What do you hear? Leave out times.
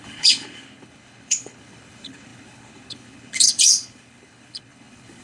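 Lovebird chicks calling in the nest box.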